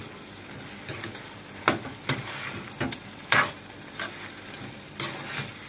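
A spatula scraping and knocking irregularly against a nonstick pan as boiled cauliflower florets are stirred into tomato gravy, over a steady low sizzle from the pan.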